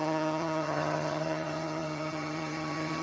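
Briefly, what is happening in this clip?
CNC 6040 router's spindle milling aluminium.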